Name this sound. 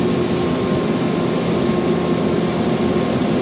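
truck engine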